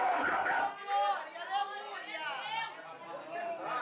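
Only speech: a man preaching loudly into a handheld microphone.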